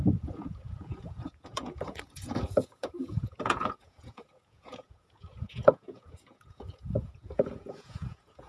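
Irregular knocks, taps and splashes of water slapping against a small wooden boat's hull, mixed with close handling noise as the hook and line are rebaited with squid.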